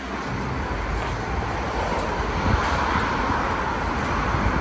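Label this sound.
wind noise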